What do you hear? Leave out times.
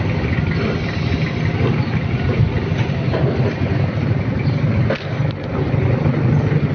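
Petrol flowing from a fuel-pump nozzle into a scooter's fuel tank, a steady rushing with a few clicks of the nozzle.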